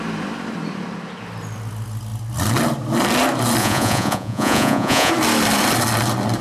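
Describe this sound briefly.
A B5 Audi A4's turbocharged 1.8T four-cylinder, with a test pipe, Forge 007 diverter valve and APR stage one tune, revved in short blips, with turbo whistle falling away after several of them.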